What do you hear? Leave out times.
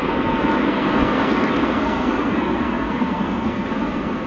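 Twin-engine jet airliner landing.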